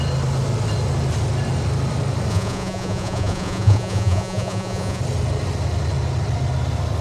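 Several BNSF diesel-electric freight locomotives passing close by, their engines running with a loud, steady deep drone.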